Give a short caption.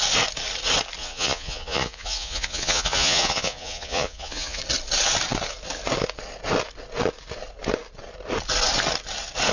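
Crushed ice being bitten and chewed close to a clip-on microphone: dense, continuous crunching and crackling.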